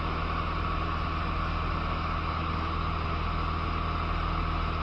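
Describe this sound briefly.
Cessna 150's four-cylinder Continental O-200 engine and propeller running steadily at cruise, heard from inside the cabin together with the rush of air past the airframe.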